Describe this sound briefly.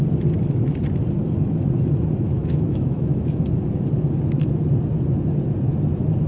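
Steady low rumble of a Boeing 787-9 airliner heard inside the cabin: engine and airflow noise holding even throughout, with a few faint light clicks.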